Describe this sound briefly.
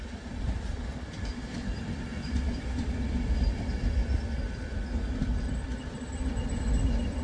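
A train running past on the rails.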